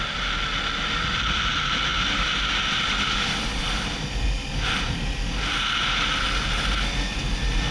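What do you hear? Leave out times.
Wind rushing over a helmet-mounted camera on a moving Kawasaki Ninja 300, with the bike's engine running faintly beneath.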